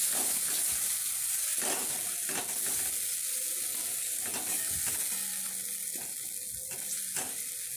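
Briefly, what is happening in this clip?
Spice paste with poppy-seed paste sizzling in mustard oil in a metal kadai as it is sautéed, while a wooden spatula stirs and scrapes it in irregular strokes.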